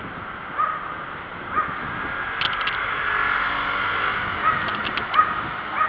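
Riding noise from a bicycle on a paved street, with a short rising squeak that recurs every second or so, in a run early on and another near the end, and a few sharp clicks.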